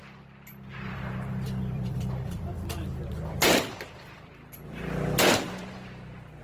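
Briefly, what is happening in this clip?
Three shots from an SKS semi-automatic rifle in 7.62×39mm.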